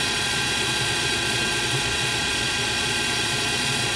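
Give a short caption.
CNC milling machine cutting a slot along a VSR-10 airsoft cylinder with a small end mill: steady machining sound, several high tones held level over constant cutting noise.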